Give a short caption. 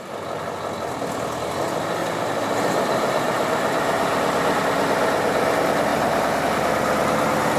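Scania 143's V8 diesel engine running as the truck moves off and passes close by.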